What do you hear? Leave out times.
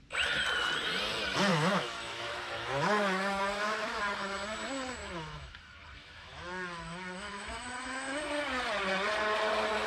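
Electric motor of a homemade RC speed boat running at speed across the water, its pitched whine rising and falling with the throttle.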